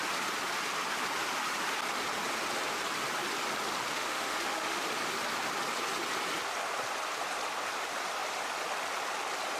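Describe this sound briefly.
Shallow, rocky stream running over stones: a steady rush of water.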